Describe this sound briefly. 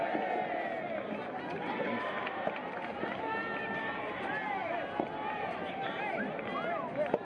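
Many voices shouting and cheering at once, overlapping, from the crowd of teammates and spectators courtside at a soft tennis match.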